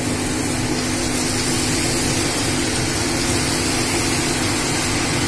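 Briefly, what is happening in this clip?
Deep-frying oil sizzling and bubbling as ribbon pakoda dough is pressed into it.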